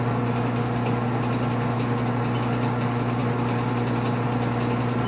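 Steady, unchanging low electrical hum with a buzz at the mains frequency, from a household appliance or the mains running in the room.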